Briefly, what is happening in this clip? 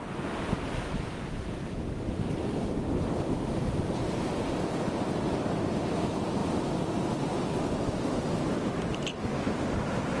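Ocean surf breaking and washing up a sandy beach, with wind rumbling on the microphone.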